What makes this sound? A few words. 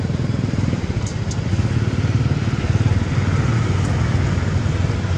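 road traffic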